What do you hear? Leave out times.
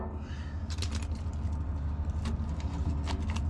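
Electrical tape being pulled off the roll and wound around a wiring harness: scattered crackles and ripping sounds.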